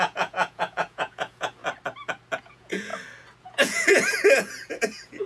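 A man and a woman laughing hard: a long run of rapid, pulsing ha-ha-ha laughter, then a louder burst of laughter about three and a half seconds in.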